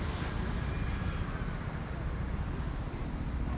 Walking through the site in protest, People and students occupied the Legislature Yuan
Taipei City, Taiwan, 3 April 2014, 13:49